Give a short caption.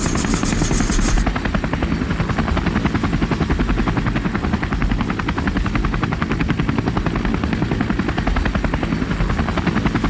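Helicopter running close by, its main rotor making a rapid, steady beat over a loud engine and rotor noise.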